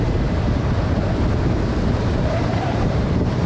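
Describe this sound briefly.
Motorbike engine running steadily at cruising speed under heavy wind rush on the camera's microphone, the engine hum shifting a little in pitch now and then.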